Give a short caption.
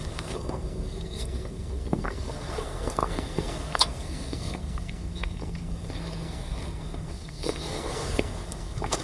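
Close-miked chewing and biting of turkey bacon and eggs, wet mouth sounds with irregular crunches, and a few sharp clicks over a steady low rumble.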